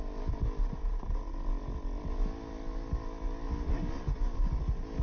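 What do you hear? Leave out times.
KTM 300 XC-W two-stroke single-cylinder dirt bike engine being ridden, revving up and down in repeated surges.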